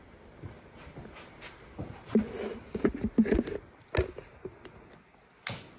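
Handling noise: a cluster of sharp knocks and clicks, the loudest about two and four seconds in, with one more knock near the end, as things are moved and set down on a table.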